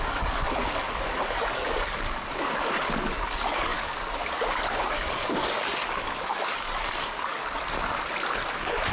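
Shallow spring creek water babbling and trickling over stones in a riffle, with many small irregular splashes.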